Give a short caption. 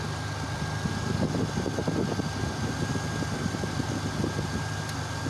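2002 Ford Ranger engine idling steadily, with a thin steady high-pitched whine alongside it.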